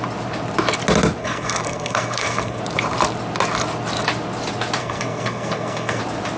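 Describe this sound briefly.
Ladle stirring a pot of soup and knocking against the pot.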